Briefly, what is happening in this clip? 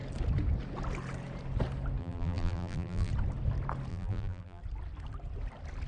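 Kayak paddling on calm water: paddle blades dipping and splashing, with drips and water lapping along the hull.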